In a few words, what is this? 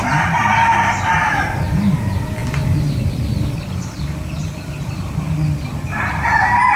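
rooster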